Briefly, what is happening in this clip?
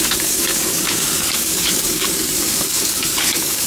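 New York strip steaks sizzling steadily on a hot gas grill, with frequent small crackles and pops from the fat.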